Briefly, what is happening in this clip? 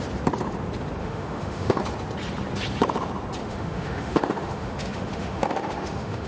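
Tennis rally: a ball struck back and forth by rackets.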